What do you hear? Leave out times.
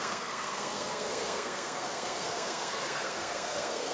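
A steady, loud rushing hiss with no breaks.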